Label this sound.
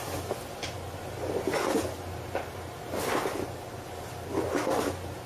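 knocks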